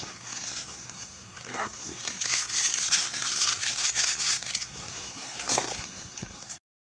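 Dry leaves and twigs rustling and crackling as macaques move through leaf litter and brush, densest in the middle. Two short animal cries come about one and a half seconds in and near the end. The sound cuts out abruptly for a moment just before the end.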